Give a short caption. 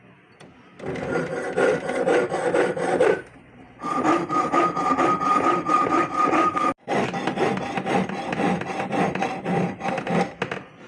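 Jeweler's piercing saw cutting a thin yellow metal sheet.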